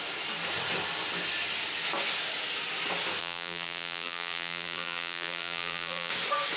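Soya chunks and fried potato pieces sizzling in oil and spice paste in a kadai while being stirred, a steady frying hiss with now and then a light knock or scrape. This is the kosha stage, the spices frying until the oil separates.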